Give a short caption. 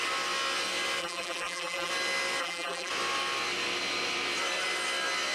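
Table saw ripping a full sheet of MDF lengthwise, the spinning blade cutting steadily through the board without a break.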